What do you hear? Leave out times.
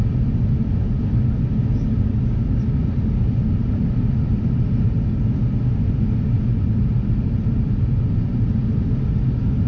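Steady low rumble inside the cabin of an Airbus A350-900, its Rolls-Royce Trent XWB engines running, with no change in level throughout.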